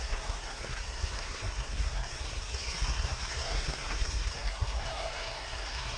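Shallow lake water lapping and trickling over rocks right at the microphone, a steady wash with a low rumble underneath; it drops away suddenly near the end.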